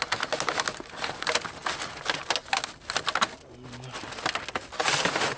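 Thin stainless steel stovepipe sheet crinkling and clicking in quick clusters as gloved hands bend it and work its edges together into a rolled pipe, with the tarp beneath rustling.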